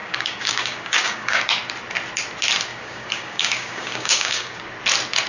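Metallic gift-wrap paper crinkling as it is folded and creased flat by hand: a run of short, irregular crackles.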